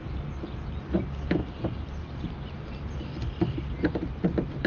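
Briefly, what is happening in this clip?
Irregular light clicks and scrapes of a hand tool on the plastic compression nuts of a cable entry gland as they are tightened down around the wires, over a steady low hum.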